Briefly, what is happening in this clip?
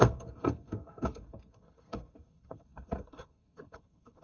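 Plastic back case of a Sharp GF-8080 cassette boombox being prised off and handled: scattered clicks and knocks.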